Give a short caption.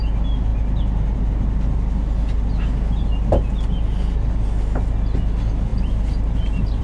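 Steady low rumble of a heavy motorhome's engine.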